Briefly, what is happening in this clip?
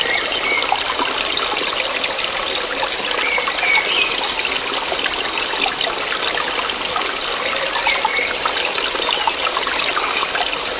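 Steady trickling of flowing water, like a small stream, running on evenly with a few faint short chirps here and there.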